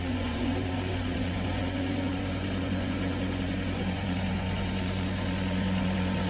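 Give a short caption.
John Deere CT322 compact track loader's diesel engine running steadily as the machine drives on its tracks and raises its lift arms.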